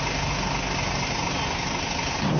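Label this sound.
diesel engine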